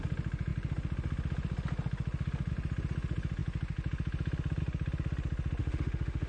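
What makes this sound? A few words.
motorcycle engine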